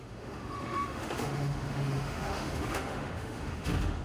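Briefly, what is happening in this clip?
A screwdriver working the screws on the stainless-steel top of a meat-slicing machine: a few sharp metallic clicks and taps.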